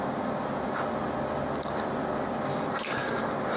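Steady background noise with a few faint ticks, then a short clatter of light metal clicks about three seconds in as the solder wire is set down and steel tweezers are picked up from the bench.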